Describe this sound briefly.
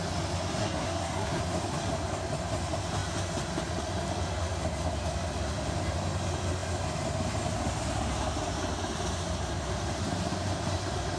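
Loaded coal hopper cars of a long, heavy CSX freight train rolling past at close range: a steady loud rumble and clatter of steel wheels on the rails, with a steady ringing note over it.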